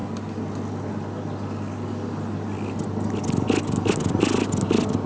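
Cat purring close to the microphone. From about three seconds in, irregular rustling and soft bumps as its fur and whiskers brush against the camera.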